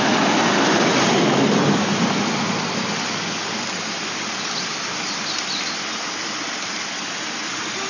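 Brook water running steadily, swelling for a second or so about half a second in. Near the end a steady low hum begins.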